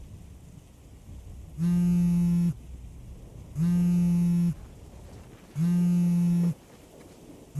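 A mobile phone vibrating on a bedside table for an incoming call: four steady, even buzzes, each just under a second long and about two seconds apart, over faint rain.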